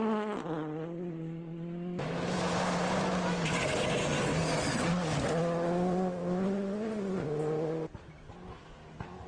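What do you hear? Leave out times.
Several rally cars in turn driving flat out on loose gravel, each engine revving up and dropping back at gear changes, over a hiss of tyres and thrown gravel. The sound is loud and switches abruptly from one car to the next a few times.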